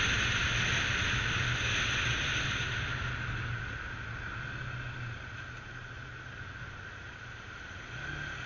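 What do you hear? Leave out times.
Bajaj Pulsar 200 NS single-cylinder motorcycle engine running under way, with wind rushing over the microphone.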